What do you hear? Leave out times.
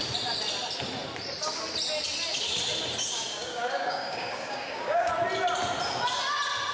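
A basketball being dribbled and bounced on a wooden court, the impacts echoing around a large gym, with players' and coaches' voices calling out over the play.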